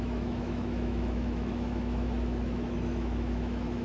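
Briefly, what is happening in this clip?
Steady background hum with a constant low tone and a low rumble beneath it, unchanging throughout.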